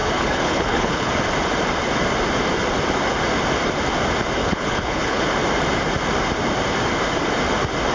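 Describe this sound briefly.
Whitewater rapid pouring over granite rocks: a steady, loud rush of churning water.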